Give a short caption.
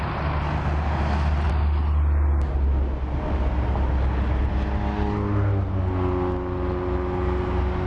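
Highway traffic: cars and a truck passing below with a continuous rumble of tyres and engines.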